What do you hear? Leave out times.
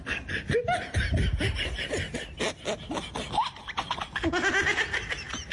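People laughing.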